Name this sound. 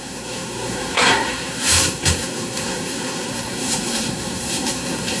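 cooking spray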